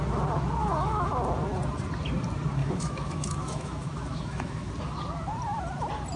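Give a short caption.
A kitten and puppies at play giving a few short, high, wavering cries, with a steady low rumble in the background.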